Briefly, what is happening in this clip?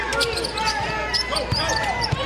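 Basketball bouncing on a hardwood gym floor during a game, amid the voices of players and spectators in a large hall.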